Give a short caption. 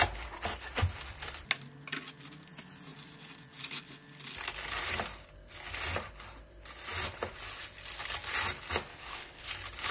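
Kitchen knife slicing raw white cabbage on a plastic cutting board: a run of crisp, crunchy cuts through the leaves, each with a light tap of the blade on the board.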